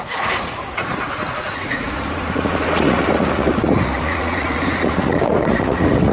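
Safari vehicle running, with a steady low engine hum, joined near the end by a louder rushing noise of wind on the microphone.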